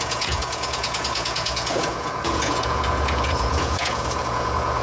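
Jukebox record-changing mechanism at work. Its motor runs while the selector turns with rapid clicking, about ten clicks a second, with a knock about half a second in. From about two and a half seconds it goes over to a steadier hum, and a sharp clack comes about four seconds in as the record comes to rest on the turntable.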